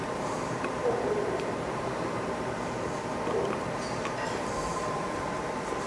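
Steady background noise of a workshop with a faint hum, under a few faint light taps and rubbing from hands smoothing a vinyl stencil onto a stainless steel tumbler.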